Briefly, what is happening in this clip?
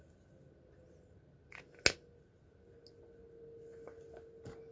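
A few sharp plastic clicks from an alcohol marker being handled and its cap snapped shut.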